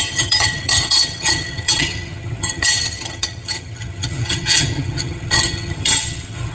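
Steel and copper-faced clutch discs and plates of an OS Giken twin-plate clutch clinking and knocking against the cover and flywheel as they are set back in by hand. The clinks are irregular, each with a short metallic ring.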